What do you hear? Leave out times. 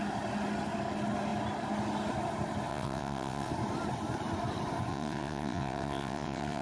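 Jet ski engine running steadily at high revs to drive a flyboard's water jets, a steady hum over a rushing noise of water spray and wind.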